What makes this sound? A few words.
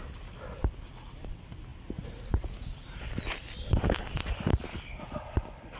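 footsteps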